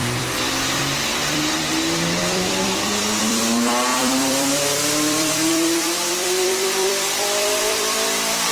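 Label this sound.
car engine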